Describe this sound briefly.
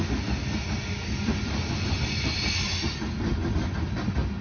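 Coal train's freight cars rolling steadily past: a continuous low rumble with the wheels clickety-clacking over the rail joints.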